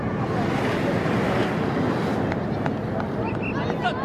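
Steady outdoor background noise with wind and indistinct voices, and a few sharp clicks about two and a half seconds in.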